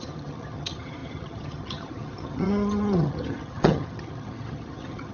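Mukbang eating sounds: faint clicks of forks on dishes, and a woman's short, steady "mmm" of enjoyment about two and a half seconds in, followed by a sharp knock about a second later.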